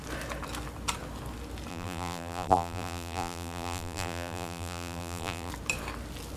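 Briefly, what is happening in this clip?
Metal fork stirring flour into a wet yeast-and-milk mixture in a glass mixing bowl.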